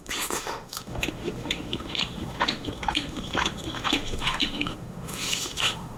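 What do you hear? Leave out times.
Close-miked eating of creamy pasta: chewing and wet mouth sounds, with irregular short clicks from a metal fork and wooden spoon against the pasta bowl.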